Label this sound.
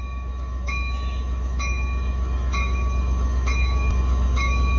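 diesel locomotive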